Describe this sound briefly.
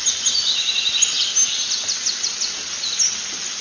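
Intermittent bird chirps in short clusters over a steady high hiss.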